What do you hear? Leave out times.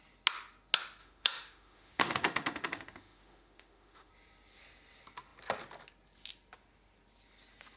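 Knife handle parts and small tools handled on a wooden workbench.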